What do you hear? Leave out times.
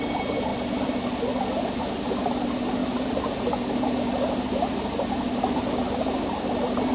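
Running stream water, a steady low burble, with a steady low hum underneath.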